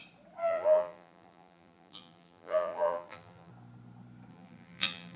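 A dog barking a few short times in the house, around half a second in and again about two and a half seconds in. A low steady hum starts about halfway through and runs on.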